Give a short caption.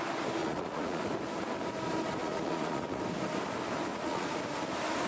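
Drone motors and propellers whirring steadily under a rush of wind on the onboard microphone.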